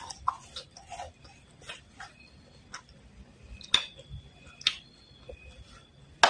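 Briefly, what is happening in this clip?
Close-miked eating sounds: crisp crunching and chewing of fried mole crickets and worms, with a metal spoon clinking and scraping on the plate.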